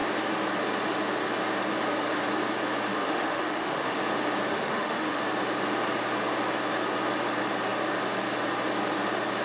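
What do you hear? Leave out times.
Steady whir of a motor or fan running in a machine shop, with a low hum that keeps the same level throughout.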